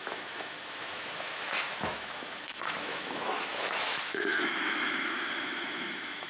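Light clicks and clinks of a cat's metal toy and collar chain knocking on a tile floor during play, the loudest about three seconds in; a sharper clink at about four and a half seconds rings on and fades over a second or two.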